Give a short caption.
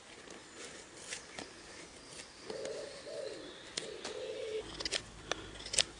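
Bushcraft knife blade shaving curls off a dry wooden stick to make a feather stick.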